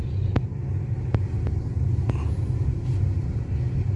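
Car driving, heard from inside the cabin as a steady low engine and road rumble, with a few light clicks in the first half.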